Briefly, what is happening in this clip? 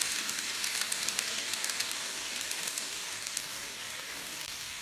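TOMIX N-gauge C57 steam locomotive model and its coaches running on the model railway track.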